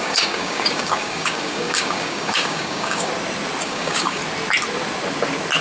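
Close-miked mukbang eating sounds: chewing grilled chicken intestine (isaw), with about nine sharp clicks at irregular intervals from mouth and utensils.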